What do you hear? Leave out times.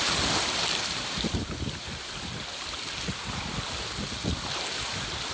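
Bow wave rushing and splashing along the hull of a sailing yacht under way in a fresh breeze, heard close to the hull, with wind buffeting the microphone in irregular gusts.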